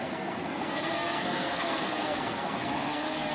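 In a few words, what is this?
power saw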